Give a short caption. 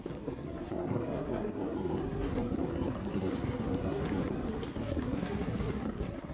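Wind buffeting the microphone, a steady low rumble throughout.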